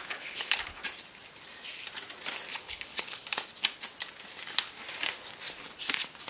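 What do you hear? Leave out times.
Paper instruction booklet pages being flipped and handled: a quiet run of irregular short paper flicks and rustles.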